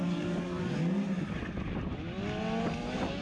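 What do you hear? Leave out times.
Motorcycle engine revving repeatedly, its pitch climbing and falling again and again.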